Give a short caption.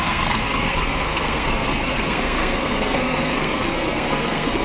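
Tour bus diesel engine idling steadily.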